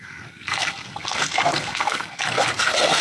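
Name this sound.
fish splashing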